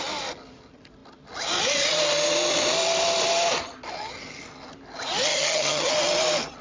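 Electric motor and drivetrain of an RC scale crawler on a 3S battery whining under throttle as the truck struggles in deep snow. Three bursts: a short one at the start, then a louder one of about two seconds and another of about a second near the end, each climbing quickly in pitch and then holding a steady high whine.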